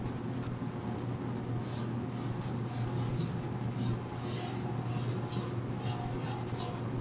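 Wooden pencil scratching on paper in a series of short, faint strokes, starting about one and a half seconds in.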